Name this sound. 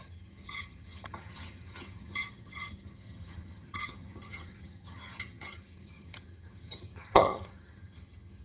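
spoon and pot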